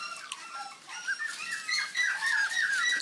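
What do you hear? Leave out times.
Poodle puppy whimpering.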